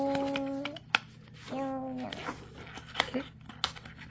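A voice humming two held, flat notes, the second a little lower and shorter, while thin card is folded and creased by hand with sharp clicks and crinkles, one louder snap just after the first note.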